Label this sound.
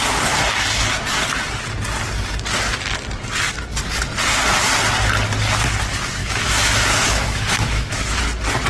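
cleaning paste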